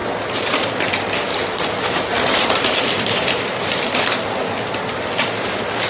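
A plastic bag crinkling as a hand covered with it mixes red chilli powder for mango pickle in a steel bowl: a run of quick, sharp crackles, thickest in the middle.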